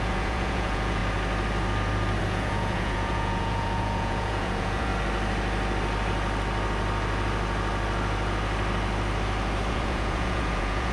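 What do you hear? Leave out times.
John Deere 4066R compact tractor's diesel engine running steadily at low speed while its front loader sets down a heavy load.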